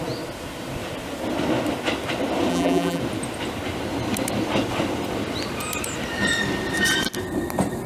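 JR Kyushu limited express Nichirin electric train running along the station platform: a steady rumble of wheels on rail that grows louder about two seconds in, with clicks at the rail joints and a few short high squeals near the end.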